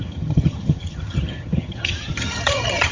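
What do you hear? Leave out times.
Hoofbeats of a bay show-jumping mare cantering on sand arena footing, a soft uneven patter.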